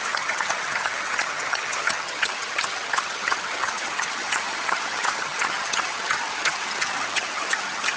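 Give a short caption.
Large concert-hall audience applauding steadily.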